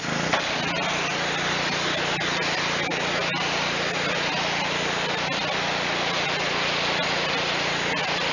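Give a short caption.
Continuous spraying hiss over a steady motor hum.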